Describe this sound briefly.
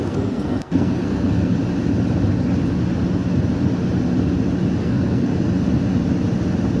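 Engine and road noise inside a moving vehicle.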